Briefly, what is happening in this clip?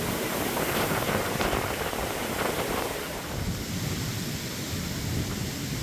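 Blizzard wind buffeting the microphone: a loud, low rumbling rush that swells and eases in gusts.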